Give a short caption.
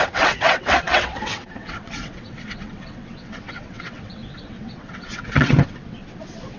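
Wooden parts of a hand-made slingshot's sliding barrel being handled and slid along the frame.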